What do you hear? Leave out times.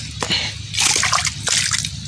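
Feet wading through shallow muddy water.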